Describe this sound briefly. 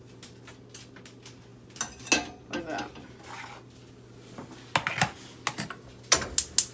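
A knife and butter clinking against a nonstick frying pan.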